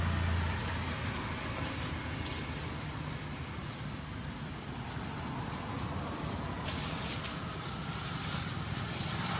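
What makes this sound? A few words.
traffic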